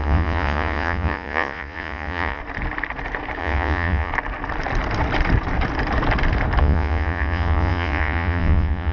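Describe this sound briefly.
Mountain bike rolling fast down a loose, rocky dirt trail: the tyres crunch over stones and the bike rattles, under steady wind buffeting on the microphone.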